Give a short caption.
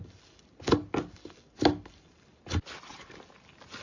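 Thick, opaque slime being squeezed, poked and stretched by hand, making sharp pops.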